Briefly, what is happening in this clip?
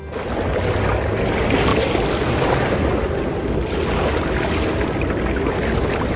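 Steady seaside ambience: an even rushing of sea and wind.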